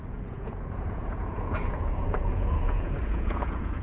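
A car driving slowly past at close range on a rough road: its engine and tyre rumble swell as it comes alongside, with scattered crackling clicks from the tyres on the road surface.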